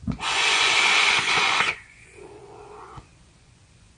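A drag on a box-mod vape: a steady hissing inhale through the atomizer lasting about a second and a half, then a softer, shorter exhale of vapour about a second later.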